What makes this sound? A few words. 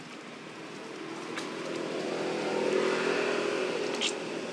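engine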